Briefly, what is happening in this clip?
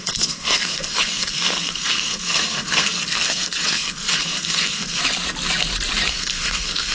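Water trickling and lapping.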